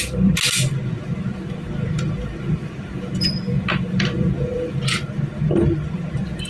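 Metal pistol parts and tools being handled during barrel fitting: a series of sharp metallic clicks and knocks, the loudest about five and a half seconds in, over a steady low hum.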